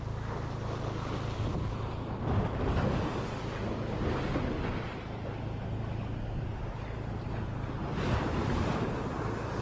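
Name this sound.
ocean waves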